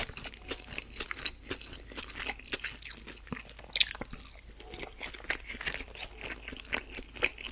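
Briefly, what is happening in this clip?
Close-miked chewing of a mouthful of syrup-soaked McDonald's hotcakes, with many sharp wet mouth clicks throughout, over a steady low hum.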